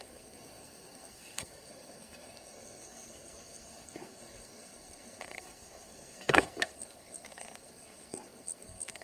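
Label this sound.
insects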